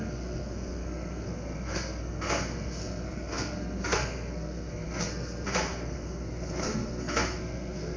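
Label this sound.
clicks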